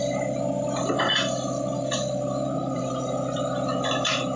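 Sany SY55C mini excavator's diesel engine running steadily while the machine digs, a constant pitched hum. A few brief knocks break through it, the sharpest about four seconds in.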